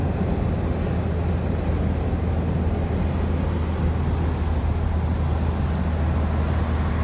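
Steady low rumble and rushing noise of a vehicle in motion, heard from inside the cabin.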